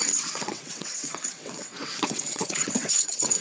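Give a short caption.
Pug puppies play-fighting.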